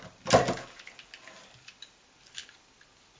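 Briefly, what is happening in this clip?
Telephone cable wires being pressed into the terminals of a phone junction box with a plastic punch-down tool: scattered sharp clicks and small plastic handling noises.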